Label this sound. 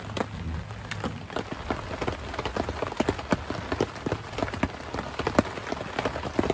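wood fire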